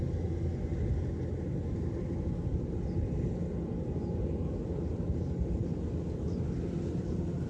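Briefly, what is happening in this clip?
Kubota DC-105X combine harvester running steadily as it drives through the field cutting rice: a continuous low engine rumble with a steady hum.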